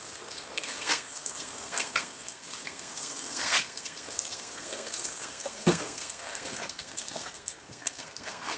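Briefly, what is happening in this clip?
Water from a watering can sprinkling onto freshly sown soil: a steady hiss of falling water, starting suddenly, with many small splashes and knocks scattered through it.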